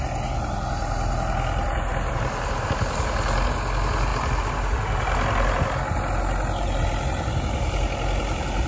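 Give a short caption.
Belarus (MTZ) tractor's diesel engine running steadily under load, driving a small square hay baler that is picking up windrowed hay.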